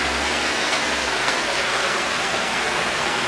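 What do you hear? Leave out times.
Steady, even rushing noise with a faint steady hum underneath, unchanging throughout.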